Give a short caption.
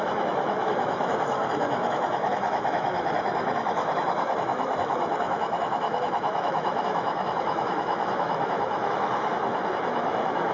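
Model railway locomotive and coaches running along the track: a steady, fast mechanical rattle of wheels and drive.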